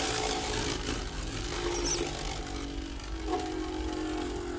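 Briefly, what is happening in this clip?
Beyblade Burst tops (Guilty Longinus and Roar Bahamut) spinning in a plastic stadium, with a steady whirring hum.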